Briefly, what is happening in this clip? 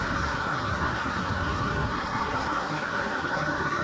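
Electric motor running steadily, driving a water pump through a V-belt, a continuous mechanical hum and whir.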